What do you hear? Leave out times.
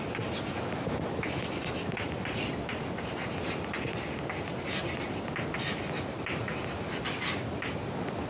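Chalk writing on a chalkboard: faint, irregular taps and short scratches as a phrase is written out by hand.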